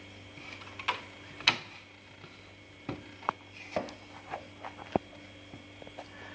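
A series of small sharp clicks and knocks, about seven in all, as an antenna coax plug is pushed into a set-top box's socket and the cables are handled. A faint steady hum runs underneath.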